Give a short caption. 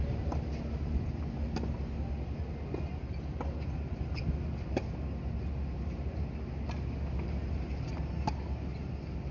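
Tennis rally on a hard court.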